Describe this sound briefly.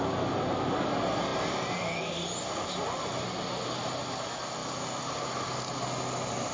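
Pulling tractors' engines running at full power under load as they drag a weight-transfer sled.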